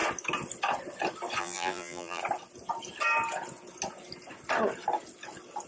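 Metal tongs clinking and scraping against a stainless-steel sauté pan as sliced onions are stirred: a string of sharp clinks, a few ringing briefly, over a light sizzle from the pan.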